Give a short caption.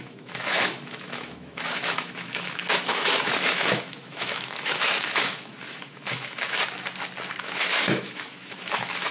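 Newspaper wrapping being torn open and crumpled by hand: an irregular, continuous run of crinkling and paper rustle, with sharper rips now and then.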